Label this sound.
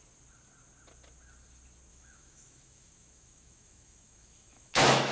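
rifle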